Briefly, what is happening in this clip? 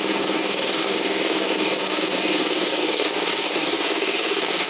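Homemade table saw ripping a length of old mahogany, its motor droning steadily under load. The pitch sags and recovers a little as the blade works through the cut.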